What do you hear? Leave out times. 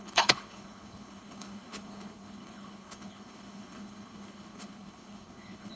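A bowfishing bow shot.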